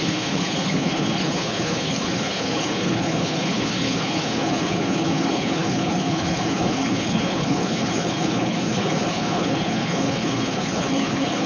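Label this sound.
belt sander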